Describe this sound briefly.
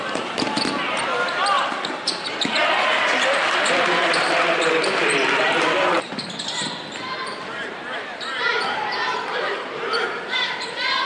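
Live basketball game sound in a gym: a ball bouncing on the hardwood court amid the voices and shouts of a crowd, echoing in the hall.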